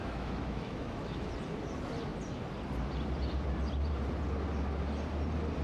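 Steady rushing noise of heavy surf with wind buffeting the microphone; the low wind rumble grows stronger about halfway through. Faint short high-pitched chirps are scattered over it.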